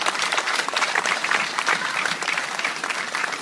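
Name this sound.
applause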